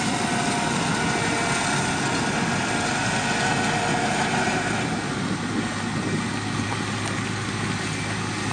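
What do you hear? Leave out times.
Holmer T4-30 sugar beet harvester's large diesel engine and machinery running steadily.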